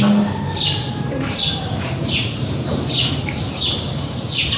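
Oil sizzling as besan dumplings deep-fry, with a short high chirp repeating about every 0.7 seconds over it.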